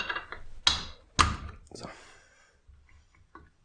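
Two sharp metal knocks about half a second apart, about a second in, as a part is seated into a motorcycle front fork leg clamped in a vise. These are followed by a few faint handling clicks.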